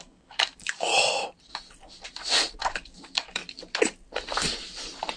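Close-miked chewing of cooked crayfish meat: a string of short, wet mouth clicks and smacks.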